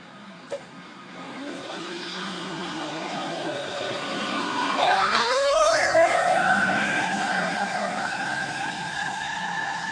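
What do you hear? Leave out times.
Fire truck sirens wailing in long rising and falling sweeps as the apparatus pulls out on a call.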